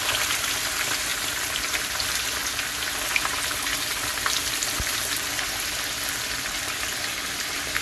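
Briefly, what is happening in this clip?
Kingfish steaks deep-frying in hot oil in a skillet: a steady sizzle with fine crackling.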